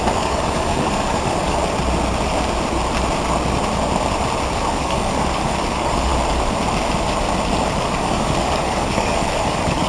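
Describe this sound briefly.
Steady rushing of flowing hot-spring water, with a few low rumbles.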